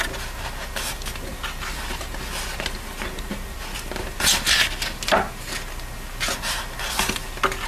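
Pages of an album photobook being turned and smoothed by hand: soft paper rustling, louder about four and a half seconds in, with a single sharp tap just after, the loudest sound.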